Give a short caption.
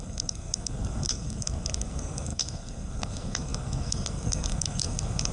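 Wood campfire crackling.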